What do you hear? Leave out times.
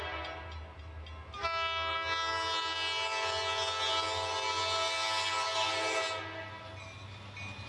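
CSX diesel locomotive's multi-chime air horn sounding the grade-crossing signal of long, long, short, long blasts, the last one the longest.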